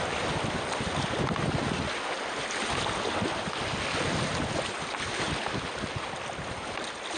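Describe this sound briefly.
River water rushing and splashing around a packraft running a shallow riffle, with wind buffeting the microphone and occasional paddle splashes.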